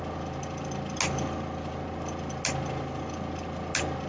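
Three sharp single clicks, about a second and a half apart, over faint room tone: a computer being clicked through a photo slideshow.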